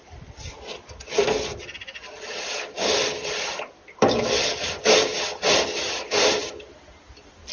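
A stiff-bristled broom scrubbing the inside of a wet metal wheelbarrow: a run of irregular scraping strokes that stop about a second before the end.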